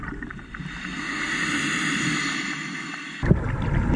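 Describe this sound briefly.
A scuba diver breathing underwater on an open-circuit regulator. Hissing inhalations through the regulator alternate with bubbling exhalations from the exhaust, over about three full breaths, with one pause after the first inhale.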